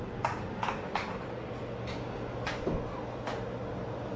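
A steady low hum with about five short, sharp clicks and knocks spread through it.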